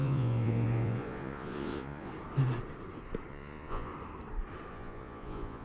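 Motorcycle on the move with steady riding noise. A loud engine note comes in just after the start and falls in pitch over about a second and a half.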